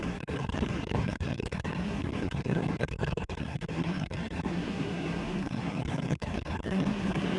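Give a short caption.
2008 Triumph Speed Triple's 1050 cc inline-three engine running steadily at expressway cruising speed, under wind and tyre noise.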